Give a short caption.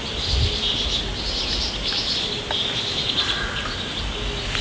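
Small birds chirping and trilling on and off over a quiet outdoor background.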